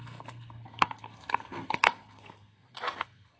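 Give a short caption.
AA batteries being fitted into a plastic toy's battery compartment: a long, irregular run of sharp clicks and knocks as the cells are handled, tapped against the plastic and pressed onto the spring contacts.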